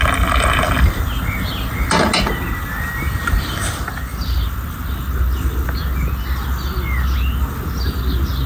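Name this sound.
liquid pouring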